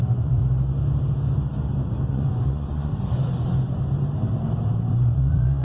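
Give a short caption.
Bus engine running with steady road and tyre noise, heard from inside the cabin while driving on a highway.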